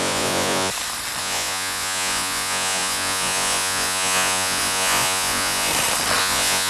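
Dry-ice blasting jet: compressed air carrying 3 mm dry-ice pellets out of the nozzle with a loud, steady hiss as it strips the surface of a wooden beam.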